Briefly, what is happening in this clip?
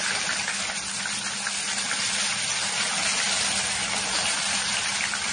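Hot oil sizzling and crackling around a marinated chicken leg shallow-frying in a pan.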